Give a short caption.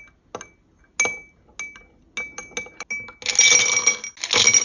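Ice cubes dropping into a tall drinking glass.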